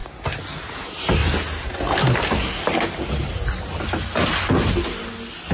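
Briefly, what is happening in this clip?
A door being opened and shut.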